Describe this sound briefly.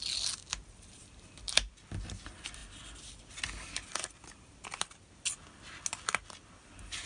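Paper and card stock being handled by hand.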